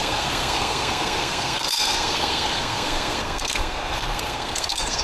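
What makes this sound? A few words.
tent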